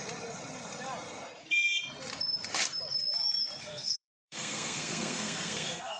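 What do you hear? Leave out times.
Busy street sounds: a crowd of people talking over traffic.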